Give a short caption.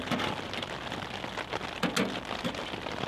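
Rain pattering steadily on the fabric of a pyramid tent, heard from inside.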